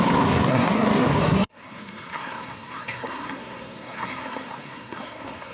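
A loud small-vehicle engine runs with churning water as it moves through floodwater, cut off abruptly about one and a half seconds in. What follows is much quieter: light rain pattering and scattered soft drips on standing floodwater.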